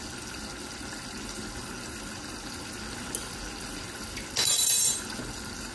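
A loud, half-second slurp as sauce is sipped off a spoon to taste the stew, about two-thirds of the way in, over the low steady simmer of the stew in its pan.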